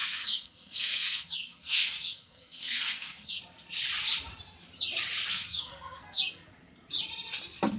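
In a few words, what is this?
puppy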